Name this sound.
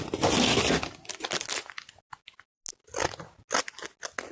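packaging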